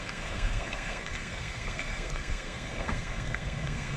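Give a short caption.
Steady outdoor ambience of wind and water, with a few faint ticks.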